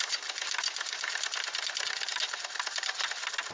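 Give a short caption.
Socket ratchet on a long extension clicking as it works a fastener on a car's power steering rack, with scattered metal clinks and knocks.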